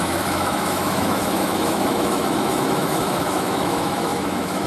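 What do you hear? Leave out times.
East Midlands Trains diesel multiple unit moving away along the platform: engine and wheels on the rails.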